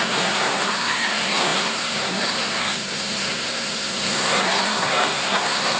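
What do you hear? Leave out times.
Pressure washer running steadily: a constant motor hum under the loud hiss of the water jet rinsing a car's engine bay, the spray sound shifting as the jet moves over the engine.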